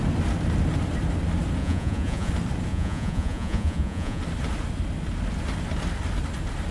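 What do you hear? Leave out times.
Cabin noise of a Boeing 787-8 with Rolls-Royce Trent 1000 engines landing: a steady engine and airflow hum on final approach.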